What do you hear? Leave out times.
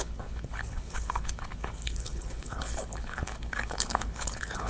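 Close-miked eating: biting into and chewing pieces of curried meat, with wet mouth sounds and many short clicks and crunches.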